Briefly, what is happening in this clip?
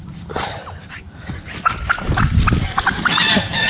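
Domestic turkeys gobbling and calling, stirred up by a puppy.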